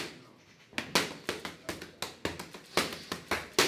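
Boxing gloves hitting focus mitts in fast combinations: about a dozen sharp hits in quick groups, with a short break a little under half a second in.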